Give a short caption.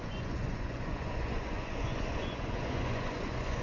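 Royal Enfield Classic 350's single-cylinder engine running steadily under way, heard from the rider's seat with road noise.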